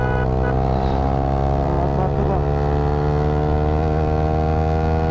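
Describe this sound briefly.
Yamaha R15 V3's single-cylinder engine running at a steady cruise. Its pitch creeps up slowly.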